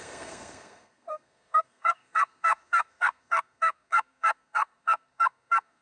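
A long series of turkey yelps, evenly spaced at about three a second, starting just over a second in, each yelp sharp and short.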